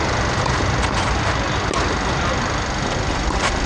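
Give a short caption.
Tennis rally.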